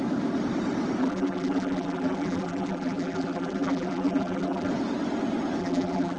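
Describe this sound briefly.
Ride-on miniature electric locomotive running along the track, a steady rumble of motor and wheels on rail.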